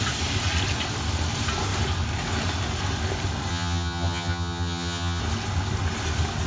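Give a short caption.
Biryani masala of onions, tomatoes and spices sizzling in hot oil in a pot while being stirred and fried down.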